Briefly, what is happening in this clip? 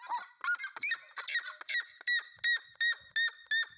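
Red-legged seriema calling.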